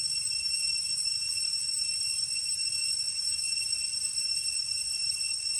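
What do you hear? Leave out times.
Steady, high-pitched insect drone in several held pitches, over a constant low rumble.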